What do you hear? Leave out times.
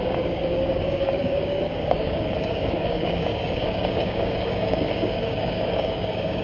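Hummer H3T Alpha's 5.3-litre V8 running under light load as the truck drives slowly off-road on a dirt trail.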